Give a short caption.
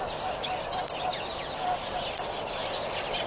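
Open bush ambience of many birds chirping and calling over a steady outdoor hiss.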